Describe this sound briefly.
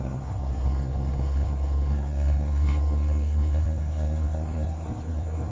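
Human-training centrifuge spinning up to idle speed: a steady mechanical hum with several steady tones.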